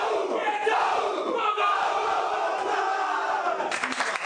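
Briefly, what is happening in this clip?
A football team in a huddle shouting together in a rallying cry, many voices at once.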